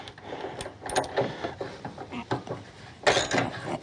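Small metal clinks of a 3/4 inch socket and ratchet being fitted onto a motorcycle's top shock bolt. A little over three seconds in, the hand ratchet starts clicking in strokes.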